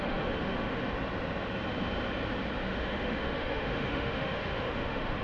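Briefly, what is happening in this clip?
Jet airliner engines running steadily, a broad rushing noise with a faint high whine.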